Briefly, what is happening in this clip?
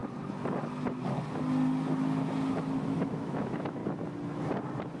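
A car engine heard onboard while lapping a racetrack at speed, running hard with its pitch rising and falling as it accelerates and eases off. Wind noise and frequent short knocks run over it.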